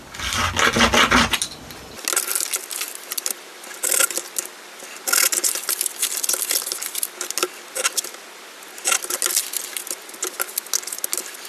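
Serrated tracing wheel rolled along a ruler over a paper pattern, a string of short raspy strokes that perforate the marking lines, mixed with the rustle of the paper and the acrylic ruler being shifted.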